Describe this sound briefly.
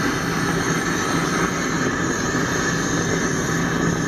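Gas burner of a homemade foundry furnace firing steadily with a dense rushing sound while it heats a crucible to melt aluminium.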